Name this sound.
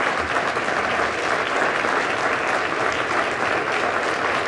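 audience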